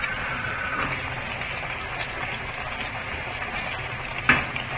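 Pot of basmati rice layered over chicken cooking on a low flame, giving a soft steady bubbling as the last of the water cooks off. A short click about four and a half seconds in.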